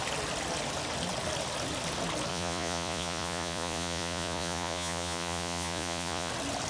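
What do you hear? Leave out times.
Small rock waterfall spilling steadily into a koi pond, an even trickling flow of water.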